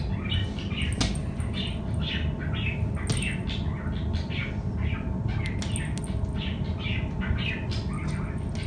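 Small birds chirping and squawking in short, irregular calls, a few a second, with a few sharp clicks, the loudest about a second in.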